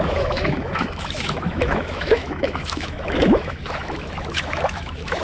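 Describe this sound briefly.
Sea kayak paddle strokes splashing and water rushing along the hull as the kayak is paddled hard, with a steady low rumble of wind on the microphone.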